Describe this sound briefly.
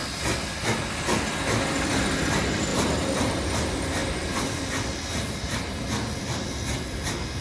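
Steam locomotive 3265, a NSW 32-class 4-6-0, pulling away with a train.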